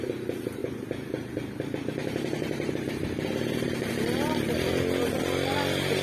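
Chainsaw engine idling with a quick, even pulse. Voices calling out join it from about three and a half seconds in.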